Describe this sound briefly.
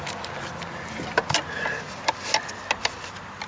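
Irregular light clicks and knocks of hands and gear being handled beside a boat's engine, over a steady low hum.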